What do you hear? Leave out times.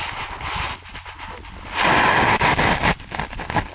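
Wind and handling noise on an action camera's microphone during a paraglider's landing in snow.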